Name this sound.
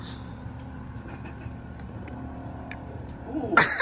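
machine hum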